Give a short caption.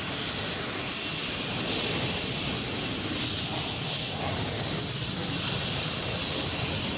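Jet turbine noise on an air base flight line.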